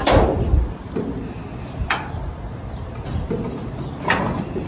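Steel shed parts being handled as bolts are fitted through the gable end and the first roof sheet: sharp knocks and clinks, three louder ones about two seconds apart, the first the loudest.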